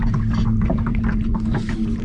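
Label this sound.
fishing reel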